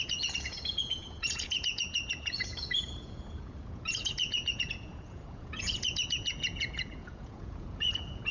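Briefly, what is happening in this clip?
Bald eagle calling close to the microphone.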